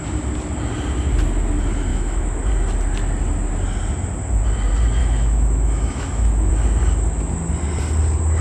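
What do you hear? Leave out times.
A steady, high-pitched chorus of insects, with footsteps on the paved trail at a walking pace and a low rumble on the microphone.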